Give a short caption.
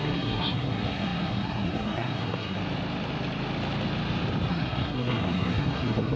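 Motor scooter running along a road, its engine hum mixed with wind and traffic noise.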